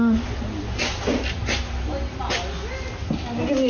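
Rustling and a few sharp crinkles of packaging and clothing as items are lifted out of a cardboard box, with a short vocal sound at the start and speech returning near the end.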